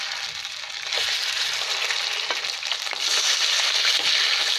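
Chicken pieces marinated in oyster sauce and cornflour frying in hot oil in a frying pan, a dense sizzle that grows louder about a second in and again about three seconds in as more pieces go into the oil. A few light clicks of the spoon against the pan.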